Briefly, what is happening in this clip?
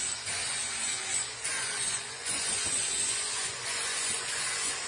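Angle grinder with a flap disc sanding down a weld bead on steel gate tubing. It runs in two long spells.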